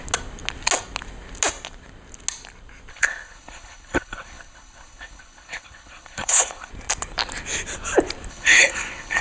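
A baby's mouth clicks: a string of sharp tick-tick sounds made with the tongue and lips, about one a second for the first few seconds and a few more later, typical of a growing baby playing with her mouth. A brief soft voice sound comes near the end.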